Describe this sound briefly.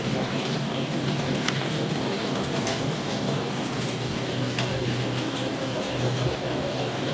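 Model trains running on a layout: a steady mechanical hum of motors and wheels on track, with a few sharp clicks in the later part.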